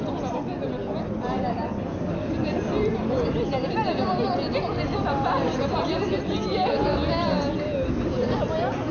On the first sunny sunday of this year, people are lazying with great well-being on the bars terraces.